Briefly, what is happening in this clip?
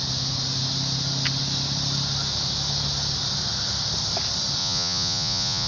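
Crickets chirping in a steady, high-pitched evening chorus.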